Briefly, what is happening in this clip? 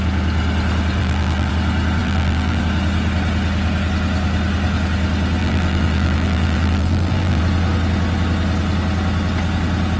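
1987 GMC C7D042's gas V8 running steadily while its PTO-driven hydraulic pump raises the dump bed.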